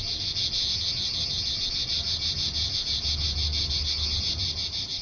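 Insects chirring in a steady, rapid, high-pitched pulse over a faint low rumble, starting to fade near the end.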